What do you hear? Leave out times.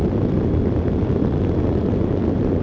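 Steady rush of airflow and propeller noise from the Synchronus Goat electric ultralight aircraft in cruising flight, heard through a wing-mounted camera, with a faint steady high whine.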